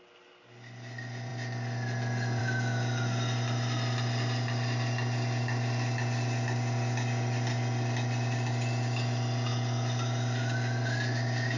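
Bench sharpening grinder with a large stone wheel starting up about half a second in and running with a steady hum, as a chef's knife blade is ground on the stone. Light regular ticks, and a ringing tone that falls and then rises again near the end.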